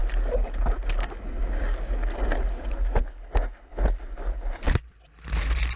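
Surf rushing and splashing around a surfboard while a wave is ridden, with wind and water buffeting the board-mounted action camera's microphone and sharp splashes striking its housing. The sound drops away briefly about five seconds in, then the rush returns.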